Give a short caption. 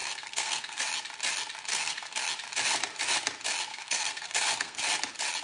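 Hamann Manus E mechanical calculator being cranked through an automatic division.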